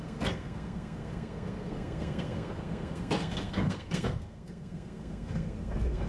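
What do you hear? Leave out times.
Electric tram sounds.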